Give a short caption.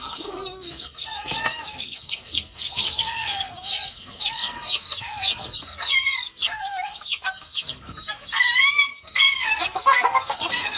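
Flock of miniature Thai bantam chickens clucking, with many rapid high peeps and chirps going on throughout.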